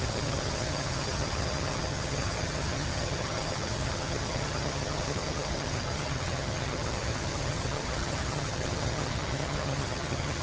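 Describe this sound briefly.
Steady, unbroken roar of city traffic with a heavy low rumble, without any single passing vehicle standing out.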